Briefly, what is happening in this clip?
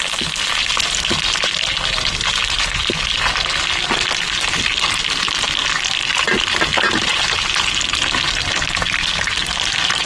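Tilapia frying in hot oil in a metal wok, sizzling steadily, with a few light knocks of the spatula against the pan.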